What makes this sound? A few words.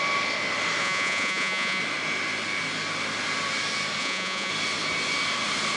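jet engine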